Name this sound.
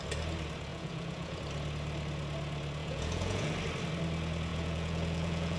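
tractor engine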